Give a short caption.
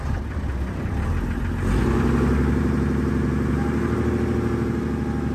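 Mercedes-Benz Unimog 416's six-cylinder diesel heard from inside the cab while driving.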